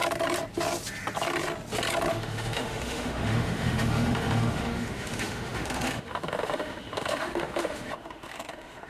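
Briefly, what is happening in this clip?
Footsteps in sandals on a concrete street.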